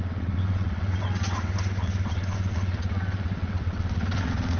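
Low, steady running of a vehicle engine at low revs, a pulsing hum that grows a little louder near the end as the vehicle draws nearer.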